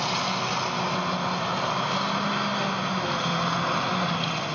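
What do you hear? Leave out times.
Engines of a Claas Jaguar 870 forage harvester and the Valtra T131 tractor pulling the silage trailer alongside it, running hard under load as a steady, loud drone that wavers slightly in pitch.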